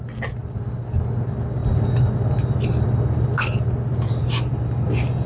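Gloved hands handling Flojet syrup pumps and their plastic auto shutoff valve, making a few scattered clicks and rustles over a steady low machinery hum.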